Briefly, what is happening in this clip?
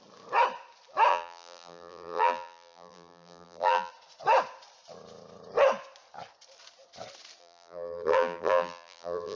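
A young Bavarian mountain hound barking: about eighteen sharp barks, mostly in runs of two or three with short pauses between. The dog is giving voice at a wild boar it has tracked down.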